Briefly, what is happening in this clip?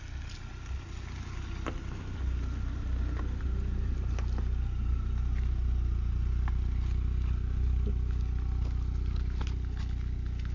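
A car driving slowly over a rutted, stony dirt track: a steady low engine rumble with stones and gravel clicking under the tyres.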